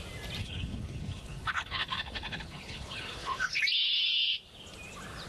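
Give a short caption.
Wild turkey tom gobbling.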